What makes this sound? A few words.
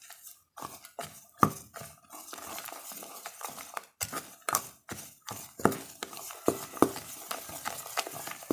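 gym chalk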